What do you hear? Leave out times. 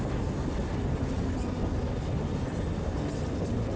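Durango & Silverton narrow-gauge train running along the track: a steady rumble of wheels on the rails with a clickety-clack of the wheels over rail joints.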